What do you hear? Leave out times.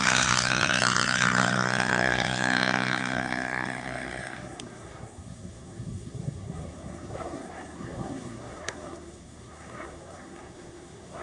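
Van's RV-6A light aircraft's piston engine and propeller during a low flyby.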